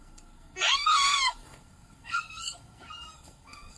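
Dog whining: one loud, long, high-pitched whine about a second in, then three or four shorter, fainter whines.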